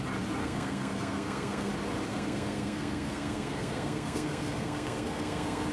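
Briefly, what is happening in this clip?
First-series FS E656 'Caimano' electric locomotive, E656.030, accelerating with a train in tow, heard close up from the gangway of the coach behind it: the traction motors whine in several tones that slowly rise in pitch as speed builds, over a steady rumble of running gear.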